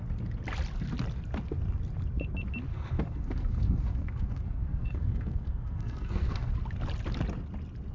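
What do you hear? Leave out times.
Water lapping and slapping against a fishing kayak's hull, over a steady low rumble, with many small scattered knocks and clicks.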